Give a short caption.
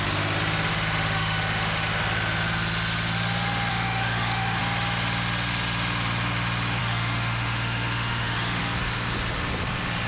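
International 275 compact tractor's engine running steadily under a front-end loader.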